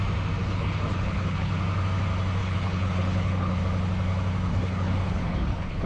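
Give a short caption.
Kodiak truck driving on a dirt road: a steady low engine drone under tyre and road noise.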